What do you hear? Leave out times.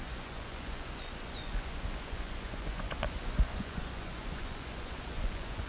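Hazel grouse whistle calls.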